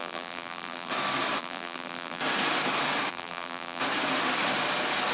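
Narwal S10 Pro cordless wet-dry vacuum mop running steadily in its strong (maximum suction and water) mode as it is pushed over a hard floor: an even, loud rush of motor and suction noise.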